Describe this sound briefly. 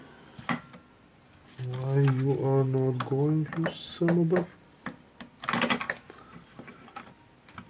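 Irregular small clicks and taps of plastic parts and wire connectors being handled and pushed into a cordless circular saw's plastic motor housing.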